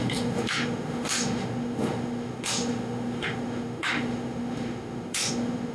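Metal underarm crutches clicking as they are planted with each swing-through step, about six sharp clicks irregularly spaced a second or so apart. A faint steady hum runs underneath.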